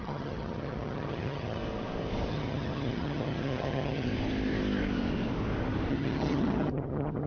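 A motor vehicle's engine passing close by, getting louder and then falling in pitch as it goes past about seven seconds in, over wind rushing on the microphone of a moving bicycle.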